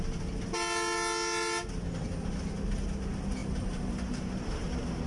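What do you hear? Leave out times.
A bus's engine and road noise drone steadily from inside the moving coach.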